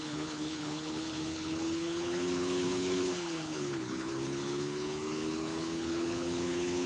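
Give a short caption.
Motorcycle engine running under way, with wind rushing over the microphone.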